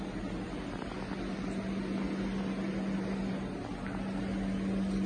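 A steady mechanical hum with a low rumble beneath it, breaking off briefly about four seconds in.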